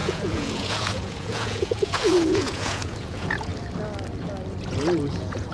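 A few short, low calls that rise and fall, from the mute swans and pigeons gathered at the water's edge, over small waves lapping at the shore.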